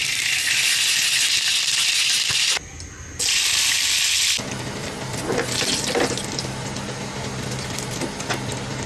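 Loud steady hissing for about three seconds, then again for about a second, each cutting off abruptly. After that, garlic cloves and a dried red chilli fry in oil in a pan, a light crackling sizzle with a few sharper pops about five and a half seconds in and a low hum underneath.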